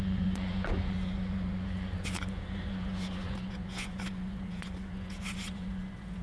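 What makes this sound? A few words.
car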